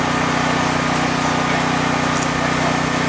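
An engine running steadily, a constant even hum with a steady rushing noise behind it.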